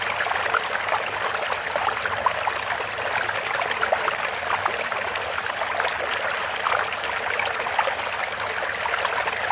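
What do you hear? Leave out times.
Steady running water, like a small babbling stream: an even, unbroken trickle and rush with fine splashy detail.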